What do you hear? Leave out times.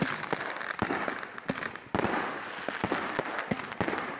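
Consumer aerial firework cake firing a rapid volley of shells.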